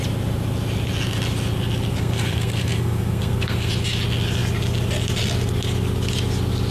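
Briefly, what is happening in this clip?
Soft, scattered rustling and scratching of a paper candy wrapper being pressed down and smoothed by hand, over a steady low hum.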